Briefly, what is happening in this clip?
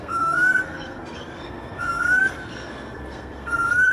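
Birds calling over a steady hiss.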